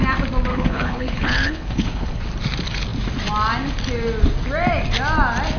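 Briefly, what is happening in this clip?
Horse's hoofbeats cantering on a sand arena's footing, a run of soft irregular thuds as it goes around the jump course.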